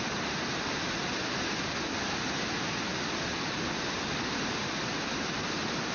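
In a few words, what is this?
waterfall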